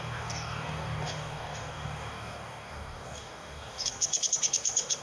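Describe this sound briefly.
Red-bellied woodpecker pecking at tree bark: irregular sharp taps.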